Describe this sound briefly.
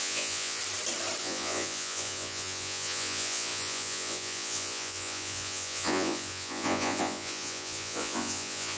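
Onions, tomatoes and green chillies sizzling steadily in hot oil in a kadai while a metal spatula stirs them, scraping and knocking against the pan.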